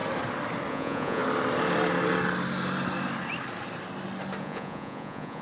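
Steady jet roar from the four CFM56 engines of an Airbus A340-300 on final approach, with a faint low hum. The roar swells about two seconds in, then eases off a little.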